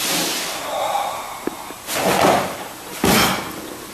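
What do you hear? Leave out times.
Karate kata performed barefoot on a mat floor.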